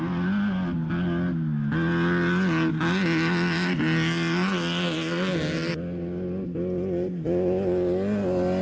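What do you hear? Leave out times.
Off-road race cars, among them VW Baja Bugs, running flat out past on a dirt course, one after another, their engines revving with a pitch that rises and falls, and a hiss of tyres and gravel over them. The sound changes abruptly a few times as one pass gives way to the next.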